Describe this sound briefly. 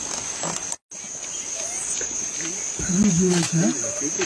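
Steady high-pitched insect chorus.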